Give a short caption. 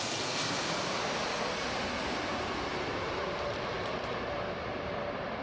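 Four-engined Boeing 747 on final approach passing low overhead: a steady high engine whine over a jet rumble grows louder and louder.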